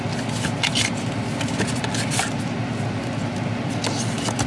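Handling of a K-pop album's cardboard packaging, photobook and glossy photo prints: paper and card rustling and sliding, with a few sharp taps and clicks, the loudest about a second in.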